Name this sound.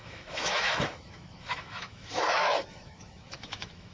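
rooster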